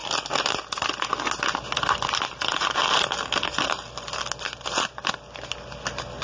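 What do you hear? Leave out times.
A paper sachet of instant hot cocoa mix being crinkled and torn open.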